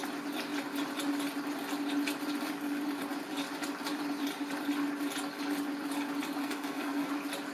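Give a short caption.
A steady low hum with a continuous watery noise and fine crackling over it. The level stays even throughout.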